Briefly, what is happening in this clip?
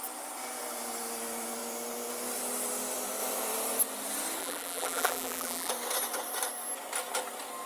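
Steady mechanical whine whose pitch wavers and glides.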